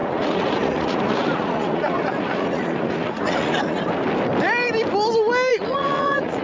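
Spectators cheering and shouting, many voices overlapping. About four and a half seconds in, one voice yells loudly, its pitch swinging up and down, then holds a long steady note for about half a second.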